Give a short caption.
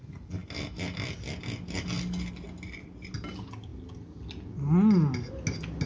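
Cutlery clinking and scraping on a plate during a meal, in a run of quick small clicks.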